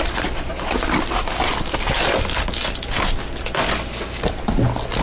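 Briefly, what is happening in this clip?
Clear plastic shrink wrap being torn and peeled off a trading-card box, crinkling and crackling irregularly.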